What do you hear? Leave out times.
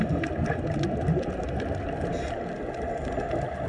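Scuba regulator breathing heard through an underwater camera.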